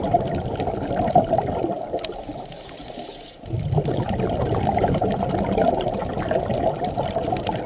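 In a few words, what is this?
scuba bubbles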